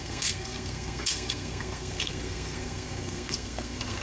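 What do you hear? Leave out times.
Scattered sharp clicks and light taps, about five of them and irregularly spaced, over a steady low hum.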